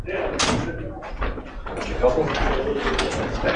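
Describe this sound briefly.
Low, untranscribed talk with handling noise at a meeting table as papers are gathered up.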